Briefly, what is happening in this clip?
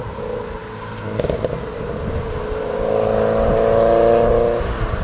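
A car engine accelerating.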